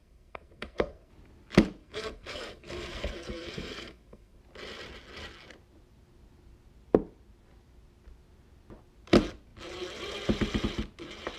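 DeWalt cordless driver running in three short bursts, the last the longest, backing Phillips screws out of a plastic motorcycle trunk liner. Sharp single clicks and knocks come between the runs.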